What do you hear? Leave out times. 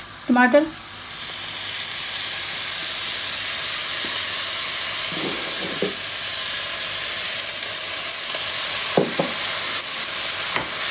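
Onions and spices frying in oil in a wok, a wooden spatula stirring with scattered clicks and scrapes against the pan.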